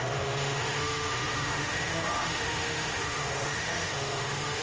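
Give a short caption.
Two-stroke chainsaw cutting through a fallen tree trunk, its engine pitch wavering up and down under load.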